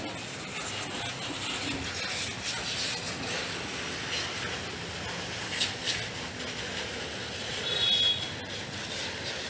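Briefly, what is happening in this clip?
High-pressure water jet spraying a motorcycle in a wash bay, a steady hiss of spray with a few short louder bursts now and then.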